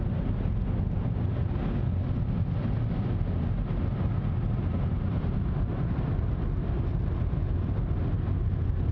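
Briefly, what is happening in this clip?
Ryko SoftGloss XS 2 car wash air dryers blowing steadily, heard from inside the vehicle's cabin.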